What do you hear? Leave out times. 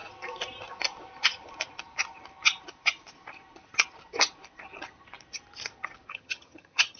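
Close-miked ASMR eating sounds: wet chewing and lip smacks, a dense run of sharp clicks, as a mouthful of rice with fish curry and fried fish is chewed.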